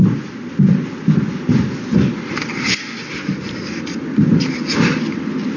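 Footsteps on a bare floor, a string of dull thumps about two a second, with some rustling as the camera is carried.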